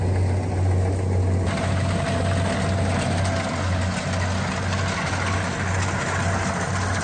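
Rice combine harvester's engine running, a steady low pulsing hum, with a broad hiss over it that grows louder about two seconds in.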